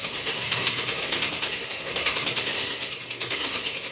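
A fast, even rattle of sharp clicks, about a dozen a second, like machine-gun fire, over a low steady hum; it dies away at the end.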